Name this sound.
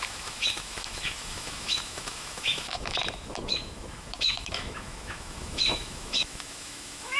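bird, cat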